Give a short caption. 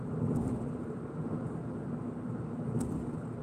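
Road and engine noise inside a moving car: a steady rumble with a constant low hum, and a few faint ticks.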